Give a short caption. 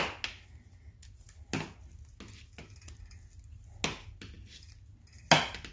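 Scattered sharp clicks and knocks of small parts and a hand tool, about eight in all and irregularly spaced, as a heater tube is slid onto a carburetor and tightened down.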